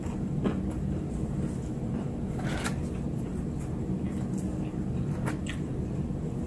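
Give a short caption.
Close-miked chewing of crispy breaded fried food, with a scattered run of short sharp crunches over a steady low background hum.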